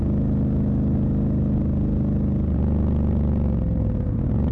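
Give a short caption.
Triumph Scrambler 1200 XC's parallel-twin engine under the rider. It holds a steady note.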